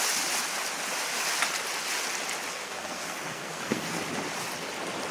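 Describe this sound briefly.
Waves splashing against a boat's hull, with wind buffeting the microphone.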